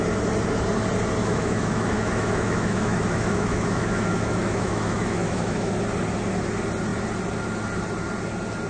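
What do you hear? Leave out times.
A John Deere T670i walker combine running under load as it harvests wheat.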